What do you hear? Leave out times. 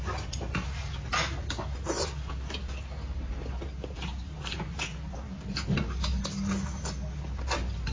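Noodles being slurped and eaten with chopsticks: irregular short slurps, with a few sharp clicks of chopsticks against a metal bowl.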